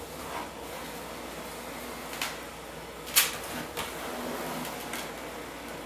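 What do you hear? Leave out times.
Plastic squeegee pushed in small strokes over vinyl wrap film on a refrigerator door, with irregular scrapes and rustles of the vinyl as it presses out air bubbles.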